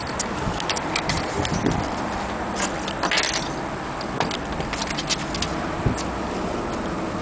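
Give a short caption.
Scattered, irregular light clicks and knocks over a steady hiss.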